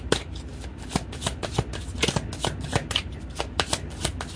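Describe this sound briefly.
Tarot deck being shuffled by hand: a faint, irregular run of quick card snaps and flicks.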